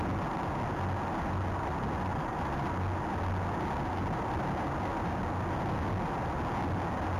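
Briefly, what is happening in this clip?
Steady road and engine noise inside a car cruising at speed on a dual carriageway: tyre and wind noise with a low engine drone.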